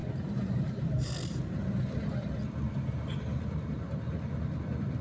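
Steady engine and road rumble of a vehicle moving slowly through traffic, heard on board, with a short hiss about half a second in.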